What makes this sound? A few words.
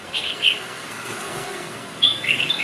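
bulbul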